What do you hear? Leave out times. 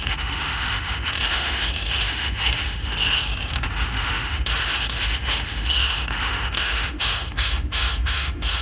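Alcohol marker nib scraping across paper while colouring in, a continuous scratchy sound made of many short strokes.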